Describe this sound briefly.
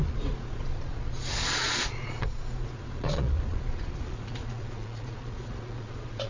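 Light knocks and clicks of a hard drive's metal top cover and parts being handled as the lid is brought over the open drive.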